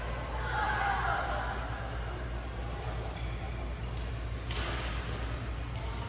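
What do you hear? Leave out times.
Badminton rackets hitting a shuttlecock during a doubles rally, sharp hits at irregular intervals over a steady low hum.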